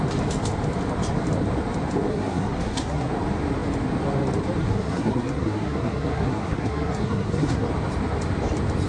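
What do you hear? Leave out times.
Nord-Ostsee-Bahn passenger train running at speed: a steady rumble of the wheels on the rails, with a scattering of light clicks.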